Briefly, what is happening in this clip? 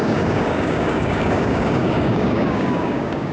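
Ocean surf and wind on a beach, with wind rumbling on the phone's microphone.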